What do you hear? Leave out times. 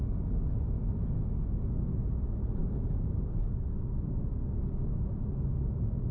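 2014 Porsche 911 on the move: its flat-six engine runs under steady tyre and road noise, the engine note shifting up and down with the pace.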